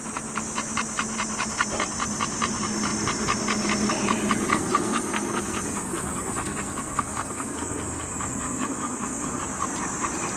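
A dog panting hard close to the microphone, quick and even breaths, over a steady high-pitched hiss in the background.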